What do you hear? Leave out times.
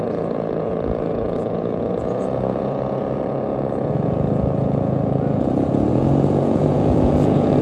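Twin engines of a radio-controlled P-38 Lightning scale model running up on the takeoff roll.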